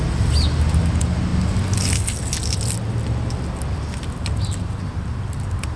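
Split fatwood sticks clicking and scraping against the tin-can feed tube of a homemade rocket stove as they are pushed in, in a dense flurry about halfway through. Under it runs the steady low rumble of city background noise.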